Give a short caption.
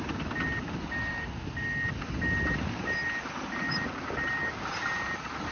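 Komatsu D51PXi crawler dozer's diesel engine running steadily under load as it pushes and grades dirt.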